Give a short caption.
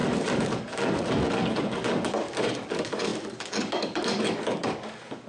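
Hand drywall saw rasping through the edge of a hole in sheetrock in repeated back-and-forth strokes, trimming the hole wider to fit an electrical box.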